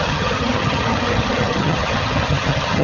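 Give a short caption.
Diesel engine of a Volvo VNL 760 semi truck running at low speed as the truck rolls slowly by: a steady drone with uneven low rumbles underneath.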